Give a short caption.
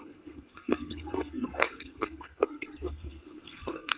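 Close-up chewing of soft, wet dahi vada (lentil fritters soaked in yogurt): wet, squishy mouth sounds with frequent sharp clicks.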